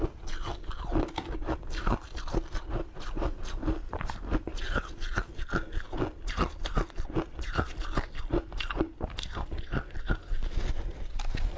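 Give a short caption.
Crushed ice bitten and chewed by the mouthful: a dense, continuous run of crisp crunches and crackles.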